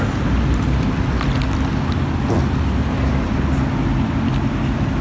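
Light water splashing and lapping as a man in a life jacket paddles in a swimming pool on a ring buoy, over a steady low hum.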